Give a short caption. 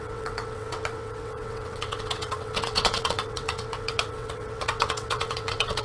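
Typing on a computer keyboard: several bursts of rapid keystrokes with pauses between them, over a faint steady hum.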